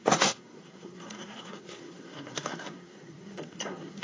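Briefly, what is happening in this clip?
A pen scratching marking lines onto planed wood, with the clicks and scrapes of a metal rafter square being set down and slid across the board.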